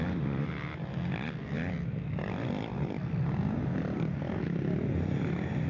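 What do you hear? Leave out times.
Racing quads' engines running on a dirt track, revving up and down as the riders work the throttle.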